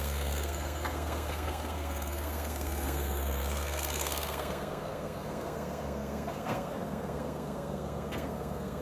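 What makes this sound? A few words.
excavator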